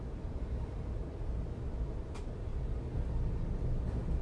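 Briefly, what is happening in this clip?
Running noise heard inside a moving passenger train carriage: a steady low rumble of the wheels on the track.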